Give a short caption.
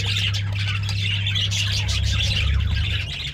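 Budgerigars chirping and chattering continuously, over a steady low hum.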